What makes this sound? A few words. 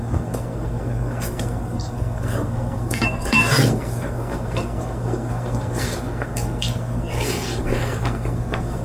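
cutlery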